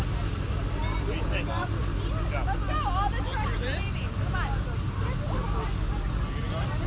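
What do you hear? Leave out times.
Fire engine's diesel engine idling with a steady low rumble, with people talking in the background.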